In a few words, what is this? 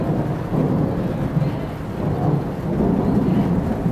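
thunder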